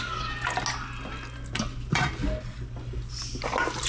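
Pieces of raw cow foot dropped into an empty metal pressure-cooker pot, making a few scattered soft knocks. Near the end a metal bowl is tipped over the pot and the rest slide in with a louder clatter.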